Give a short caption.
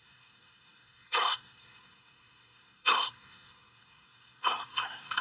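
Factory-fitted sound of a Rails of Sheffield/Bachmann OO gauge Caledonian 812 class steam locomotive model, played through its onboard speaker.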